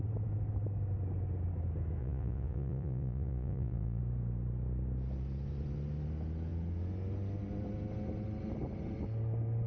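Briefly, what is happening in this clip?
Suzuki GSX-R's inline-four engine, heard from the bike itself: running low at a standstill.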